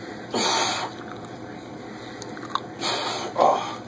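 A man's heavy breathing as he strains under a barbell on a weight bench: a couple of loud, hard breaths, then a short strained vocal grunt near the end.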